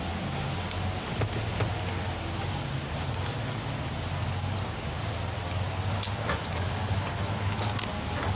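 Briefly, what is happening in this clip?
A person eating with the fingers: chewing and picking at banana-leaf-roasted fish.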